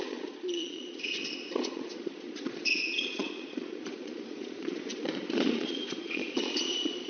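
Tennis rally on an indoor hard court: the ball is struck by rackets and bounces again and again, with tennis shoes squeaking briefly on the court as the players move.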